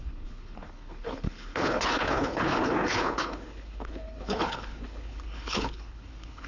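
Corrugated tin roofing sheets scraping and clattering as they are dragged off a beehive, loudest in the first half, then a few short puffs from a bee smoker's bellows.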